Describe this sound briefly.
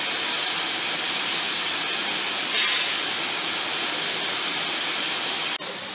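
A steady, even hiss that starts and stops abruptly.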